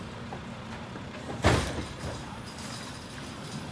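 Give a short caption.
Mack LR garbage truck's diesel engine running steadily at low revs.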